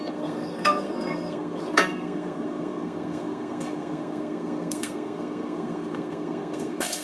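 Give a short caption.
Steel clinking and knocking a few times as box section is handled and lined up on a plasma cutting table, over a steady low workshop hum.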